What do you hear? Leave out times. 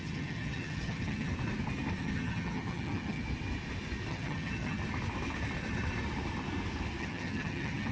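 Indian Railways express passenger coaches rolling past at speed, their wheels running on the rails in a steady, unbroken noise.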